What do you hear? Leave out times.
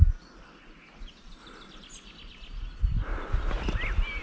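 Small birds chirping and calling repeatedly.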